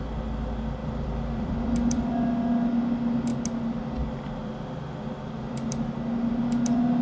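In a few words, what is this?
mouse and keyboard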